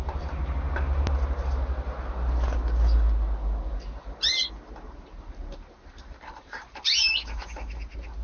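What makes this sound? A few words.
budgie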